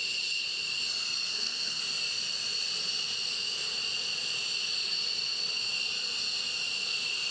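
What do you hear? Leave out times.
An F-15E Strike Eagle's twin turbofan engines running on the ground: a steady, high-pitched jet whine of several shrill tones over a rushing hiss.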